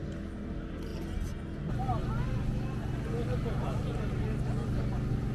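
A steady, low mechanical hum, like a running engine, that grows louder about one and a half seconds in, with faint voices over it.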